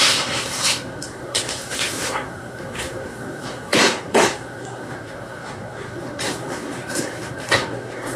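Objects being handled: scattered light clicks and knocks with brief rustling, then two sharp clicks about half a second apart a little after three and a half seconds in.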